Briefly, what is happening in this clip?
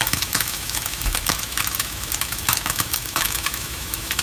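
Bacon pieces frying in a nonstick pan. A hiss of sizzling builds up and holds steady.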